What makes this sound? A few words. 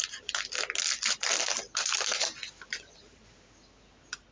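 candy wrapper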